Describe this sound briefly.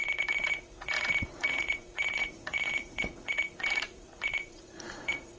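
FrSky Taranis radio transmitter beeping as its scroll wheel steps a setting value down, each step giving a short high beep.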